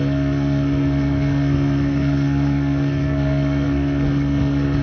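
40 hp outboard motor running steadily at a constant speed while towing, its pitch holding level, over the rush of wake and spray.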